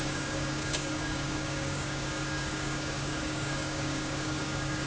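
Low room tone: a steady electrical hum made of several constant tones over faint hiss, with one faint tick about a second in.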